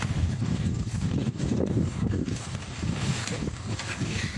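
Wind buffeting a phone microphone on a fishing boat at sea, over a constant low rumble of the boat.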